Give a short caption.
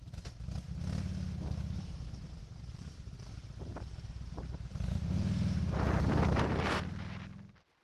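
Cruiser motorcycle engines pulling away and accelerating hard.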